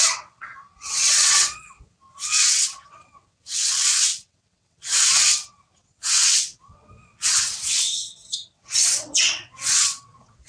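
A baby macaque crying in a string of short, raspy, breathy cries, about one a second, many ending in a thin rising-and-falling squeal. It is the distress cry of an infant left alone by its mother.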